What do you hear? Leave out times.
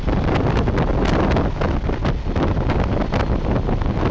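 Wind buffeting the microphone of a small camcorder on a BMW K1200R Sport motorcycle under way at road speed: a loud, unbroken, fluttering rush that largely covers the bike's engine and road noise.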